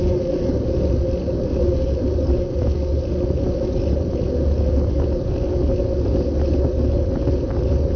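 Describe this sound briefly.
Bicycle-mounted camera picking up steady low road rumble and wind buffeting while riding on damp asphalt.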